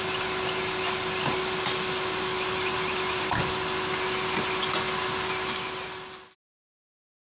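A car door being worked: a few sharp clicks of the handle and latch and one louder knock about three seconds in, over a steady hum. The sound fades out to silence near the end.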